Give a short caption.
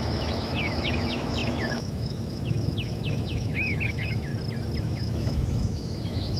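Outdoor countryside ambience: a steady, high, pulsing insect trill throughout, with birds chirping now and then over a faint low rumble.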